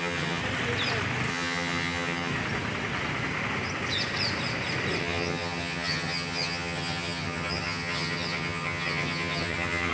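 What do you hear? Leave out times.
Outdoor street ambience: birds chirping and calling repeatedly over a continuous background of traffic noise.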